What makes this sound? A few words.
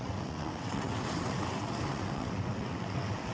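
ocean waves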